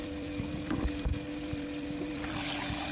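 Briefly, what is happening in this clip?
Water running down a small clean-up sluice over its riffle mat, with a steady hum from the small water pump feeding it. A few sharp knocks sound.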